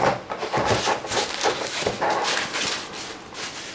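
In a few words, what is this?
packaging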